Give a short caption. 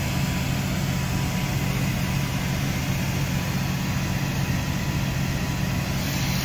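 A ferry's diesel engines running in port, heard from the open deck as a steady low drone.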